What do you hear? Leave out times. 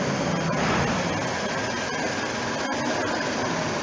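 Steady, loud rushing machine noise with a faint low hum, unbroken throughout.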